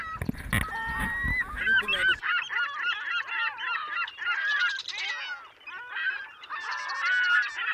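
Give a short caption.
A flock of birds calling all at once, a dense chorus of overlapping short chirping calls.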